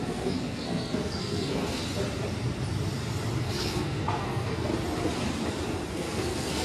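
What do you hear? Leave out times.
Keihan Electric Railway limited express train running along an underground station platform: a steady rumble of wheels on rail with rail-joint clatter, echoing in the enclosed station, and brief high wheel squeals now and then.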